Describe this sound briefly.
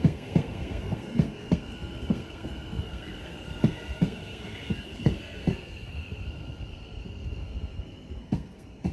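West Midlands Railway Class 730 electric multiple unit arriving along the platform. Its wheels click over rail joints in an uneven run of thumps above a rolling rumble, with a steady high whine.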